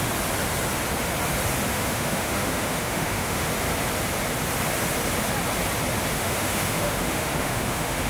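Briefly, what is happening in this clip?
Steady loud rush of churning whitewater pouring through a river standing wave.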